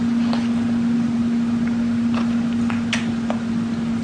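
A steady low hum from a running machine, with a few light clicks and taps, the sharpest about three seconds in.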